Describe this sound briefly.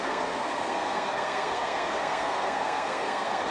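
Electric-hauled passenger train of Mk3 coaches, driving van trailer leading and locomotive pushing at the rear, running through a station at speed: steady wheel-on-rail rumble and clatter over the rail joints.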